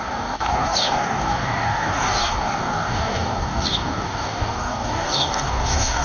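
A bird giving short, high chirps, one about every second and a half, over a steady background hum.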